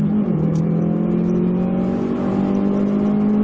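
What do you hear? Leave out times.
Subaru Impreza WRX (GDA)'s turbocharged flat-four engine, heard from inside the cabin while driven hard. Its note climbs steadily and falls back sharply several times.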